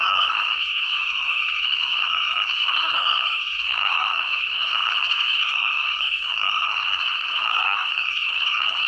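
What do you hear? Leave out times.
A chorus of spadefoot toads calling.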